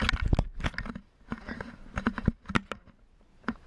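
A hooked crappie splashing at the water's surface as it is reeled up and lifted out, a dense burst in the first half second, followed by scattered sharp clicks and knocks.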